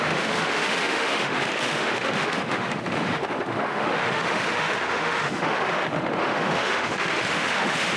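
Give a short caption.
Boeing 737-800's CFM56 jet engines running as the airliner moves along the runway: a steady rushing rumble that swells and eases, mixed with wind noise on the microphone.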